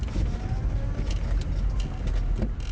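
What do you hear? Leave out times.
Cabin noise inside a ZEV Electric T3-1 three-wheeled electric trike driving on rough, broken road.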